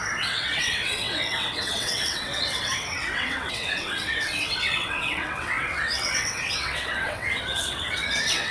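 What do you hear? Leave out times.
Several caged white-rumped shamas (murai batu) singing at once in a contest round. Rapid, varied whistled and chattering phrases overlap without a break.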